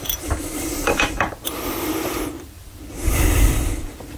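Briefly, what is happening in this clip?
Metal tool parts clinking and clicking with handling and scraping noise as a gear puller is taken from its case and fitted onto a belt sander's drive wheel.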